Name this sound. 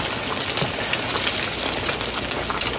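frying eggs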